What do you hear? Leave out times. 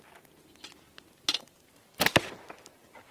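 Slingshot shooting practice.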